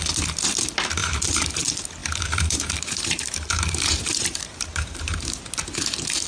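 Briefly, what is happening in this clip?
Snap-off utility knife blade cutting and shaving a block of dry soap: a dense, irregular run of crisp, crackling cuts as flakes break off and crumble.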